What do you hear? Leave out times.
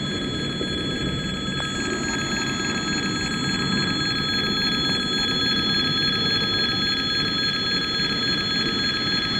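A level crossing's electric warning bell ringing continuously, with several steady high tones. Under it runs the rumble of container wagons on a slow freight train rolling past.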